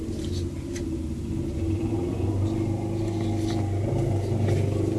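A steady low mechanical hum that grows slightly louder, with a few faint rustles and ticks from a picture-book page being turned.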